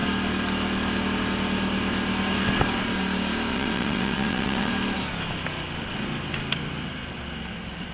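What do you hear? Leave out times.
ATV engine running steadily under way, heard from the handlebars.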